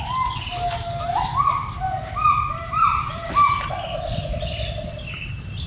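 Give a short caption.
Bird calls.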